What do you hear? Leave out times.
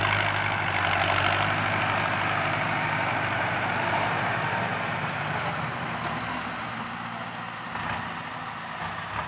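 Ford 6640 tractor's diesel engine, with a loud exhaust, working under load as it pushes soil with its front blade.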